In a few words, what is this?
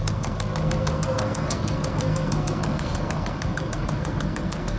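TIG welder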